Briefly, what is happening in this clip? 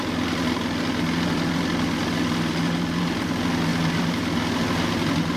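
Motorboat engine running at a steady speed, heard from on board: a constant low hum with a steady rushing noise over it.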